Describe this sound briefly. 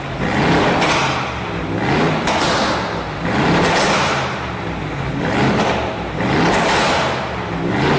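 Mercedes-AMG G63's twin-turbo V8 through a catless Fi valvetronic exhaust with the particulate filter deleted. It holds a steady fast idle after a cold start.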